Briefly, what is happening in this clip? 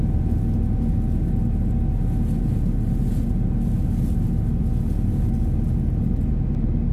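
Steady cabin noise inside an Airbus A330-900neo climbing out after takeoff: a low rumble of the Rolls-Royce Trent 7000 engines and rushing air, with a faint steady hum.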